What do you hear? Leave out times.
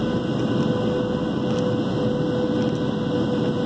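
Cabin noise inside a Boeing 737-700 airliner in flight on approach: the steady rush of its jet engines and airflow, with a constant hum running through it.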